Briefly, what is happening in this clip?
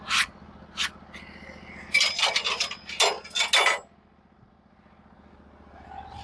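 An oak log being turned onto its side on the steel bed of a Norwood HD36v2 portable bandsaw mill. There are two sharp knocks.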